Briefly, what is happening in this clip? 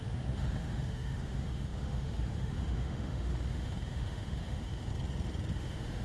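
Quadcopter crop-spraying drone's rotors whirring steadily, deep and even, while it flies a pesticide-spraying pass.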